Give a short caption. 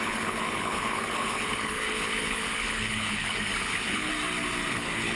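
1972 Honda CB350 air-cooled parallel-twin racing engine under hard throttle, heard from the rider's helmet camera. Its pitch climbs and drops several times with gear changes and corners, under heavy wind rush on the microphone.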